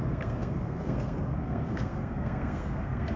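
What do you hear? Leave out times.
Steady low rumble of distant city traffic, with a few faint high chirps now and then.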